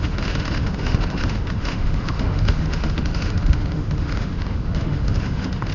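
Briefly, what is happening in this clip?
Bicycle riding over cobblestones: a steady rumble with many small rattling clicks.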